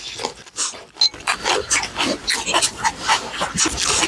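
Close-up eating sounds: a person chewing and smacking food, a fast, uneven run of short clicks that gets busier about a second in.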